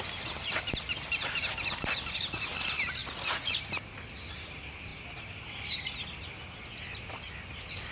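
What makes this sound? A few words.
bird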